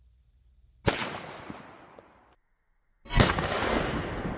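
A .22 LR pistol shot about a second in, with a sharp crack and a tail that rings out for over a second. After a brief dropout, a second loud shot-like blast comes a little after three seconds, its tail dragging on longer.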